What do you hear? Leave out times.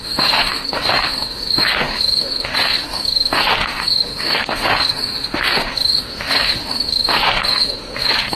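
Crickets chirping steadily at night.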